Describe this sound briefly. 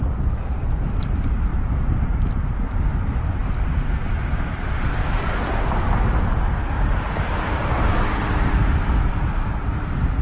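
Heavy wind rumble on the microphone of a moving rider.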